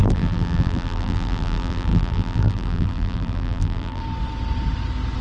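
Heavy diesel engines running with a steady low rumble. A thin steady high tone sounds over it, stopping about two and a half seconds in and coming back briefly near the end, and there is one sharp knock about half a second in.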